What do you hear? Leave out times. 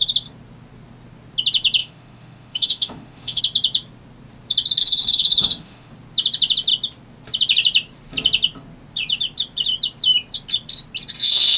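European greenfinch singing: a long string of short trills and twittering phrases.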